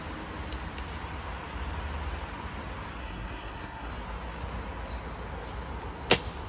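Platform boot stomping on small oranges on a concrete floor: a couple of faint taps about half a second in and one sharp tap about two-thirds of the way through, over a steady low rumble.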